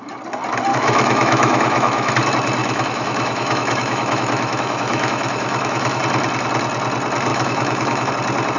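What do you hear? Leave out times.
Electric sewing machine running steadily as it stitches down the binding of a small quilt.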